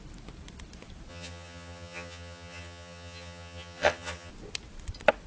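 Fish frying in oil in a pan over a wood fire: scattered sharp crackles and pops, with a few louder ones about three and a half to five seconds in.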